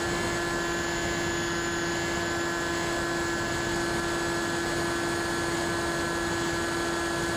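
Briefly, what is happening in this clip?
Brushless electric outrunner motor (NTM Prop Drive 35-30A, 1400 kV) spinning a 9x6 propeller on a Bixler 2 model plane in flight, heard from the plane's onboard camera.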